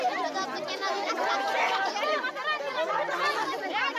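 Many people talking at once: a steady hubbub of overlapping voices from a group gathered close together.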